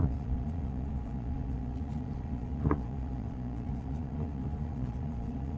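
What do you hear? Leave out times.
A steady low hum runs throughout, with scattered light taps and clicks as ladyfinger biscuits are dipped in a plastic tub of coffee and set down in a stainless steel pan.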